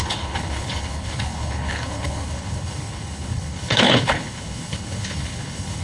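Scissors cutting down the corners of a paperboard milk carton: faint snipping and crinkling, with one short, louder crackle of carton about four seconds in.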